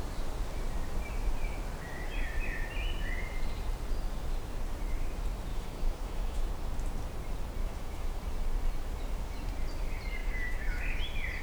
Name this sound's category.
Soundscapes > Nature